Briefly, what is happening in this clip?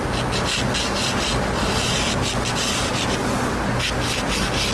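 Pencil lead scratching faintly across paper in short sketching strokes, in several runs with brief pauses between them.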